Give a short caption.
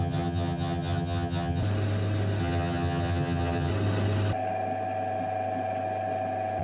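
Metal-turning lathe running under power while roughing out mild steel bar: a steady motor hum with a held whine.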